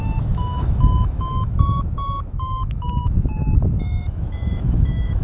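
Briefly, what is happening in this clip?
Paragliding variometer beeping in a quick train of short beeps whose pitch rises and falls with the climb rate, the climb tone that signals the glider is going up in lift. Wind rushes on the microphone underneath.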